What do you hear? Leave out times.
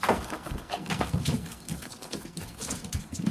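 A cat chasing and pouncing on a live mouse across a wooden floor and tatami: bouts of scrabbling paws, knocks and thuds, with animal sounds mixed in, in three bursts separated by short lulls.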